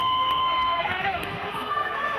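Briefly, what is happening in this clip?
Several voices shouting at once on a lacrosse field during live play, players and sideline calling out over each other.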